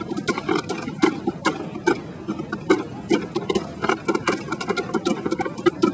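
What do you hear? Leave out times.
Tap shoes striking a wooden tap board in fast, irregular rhythms.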